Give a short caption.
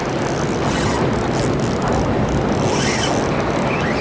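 Spinning reel being cranked, its gears and handle ticking steadily as a hooked fish is reeled in.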